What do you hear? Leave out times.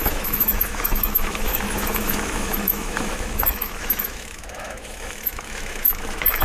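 Electric mountain bike ridden along a rough dirt singletrack: steady tyre and trail noise with a low rumble, and frequent clicking and rattling from the bike over the bumps.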